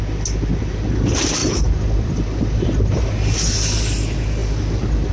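Steady low engine and road rumble inside a moving car's cabin. Two short hissing swooshes rise over it, about a second in and again about three and a half seconds in.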